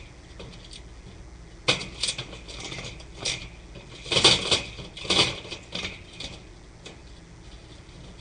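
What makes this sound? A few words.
rat pups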